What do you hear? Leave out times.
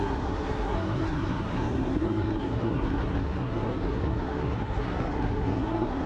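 Sodi SR5 rental kart's engine running at speed, heard from the driver's seat over heavy wind and road rush. Its pitch rises and falls as the kart accelerates and slows through corners.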